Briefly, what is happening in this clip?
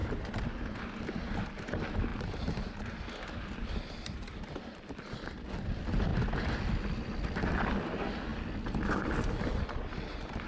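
Mountain bike rolling over rocky dirt singletrack: tyres crunching and the bike rattling and knocking over rocks.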